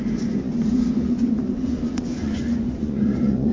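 A steady low mechanical hum with a constant droning tone, and a single faint click about halfway through.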